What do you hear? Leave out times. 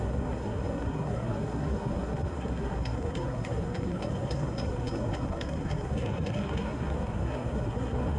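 Steady low hum of an idling car, heard from inside its cabin.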